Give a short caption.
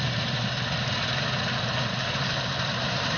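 Claas Lexion 780 combine harvester running under load while cutting wheat.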